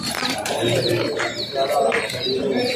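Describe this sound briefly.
Domestic pigeons cooing faintly, with a few short high chirps and light clicks among them.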